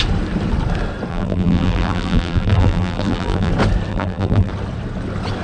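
Outboard motor idling at the stern, a steady low rumble, with wind buffeting the microphone and a few short sharp ticks.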